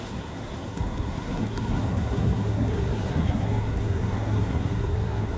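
Road traffic crossing the bridge overhead: a steady low rumble that grows gradually louder.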